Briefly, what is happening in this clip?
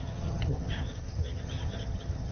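Marker pen writing on a whiteboard: faint, short scratching strokes.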